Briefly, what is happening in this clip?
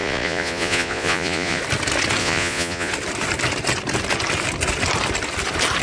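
Ozark Trail folding wagon pulled across a pebble beach, its wheels crunching and rattling over the stones in a rapid, irregular run of clicks, with footsteps crunching on the shingle.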